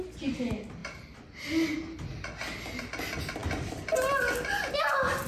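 Children's voices talking and calling out, louder near the end; no other clear sound stands out.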